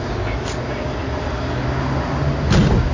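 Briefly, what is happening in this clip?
A car engine running at a steady idle.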